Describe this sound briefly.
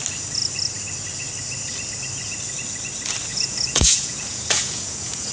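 Dry bamboo poles and dead brush being pulled out and handled: scattered cracks, knocks and rustles.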